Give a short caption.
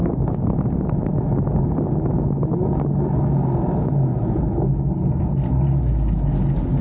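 Chrysler 300's 6.4-litre HEMI V8 breathing through long-tube headers and a Corsa exhaust, heard from behind the car while driving. The engine note rises and falls through a few short pulls.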